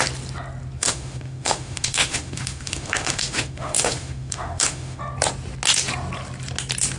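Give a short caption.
Slime being squished and worked by hand, giving irregular sharp crackles and pops in clusters, with short pauses.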